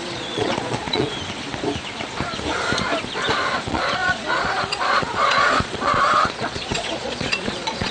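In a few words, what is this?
chicken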